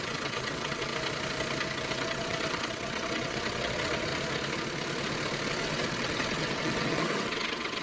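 GAZ-3308 truck's turbodiesel engine idling steadily, just started after its injectors were serviced and reinstalled and the fuel system hand-primed.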